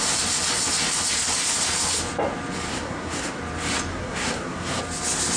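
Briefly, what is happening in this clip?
Small brush scrubbing the painted canvas of an antique steamer trunk with detergent water, in quick back-and-forth strokes.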